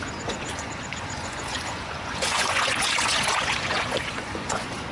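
Steady lapping and trickling of water, with a short cluster of clicks and crackles about halfway through and one more click near the end.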